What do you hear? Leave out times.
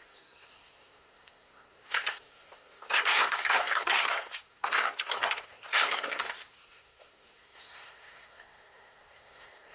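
Dry twigs being snapped and crushed: four loud crackling, crunching bursts.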